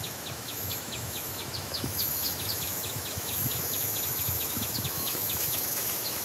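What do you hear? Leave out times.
Outdoor hillside ambience.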